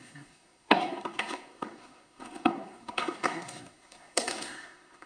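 Knocks and clatter of a homemade mini concrete mixer's rusty steel drum being handled on its wooden frame. About seven sharp knocks come over a few seconds, the first the loudest.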